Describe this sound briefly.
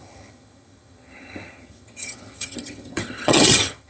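Handling noises: scattered rustles and light clicks of a hand and a steel tape measure against a large rough rock and the cloth beneath it.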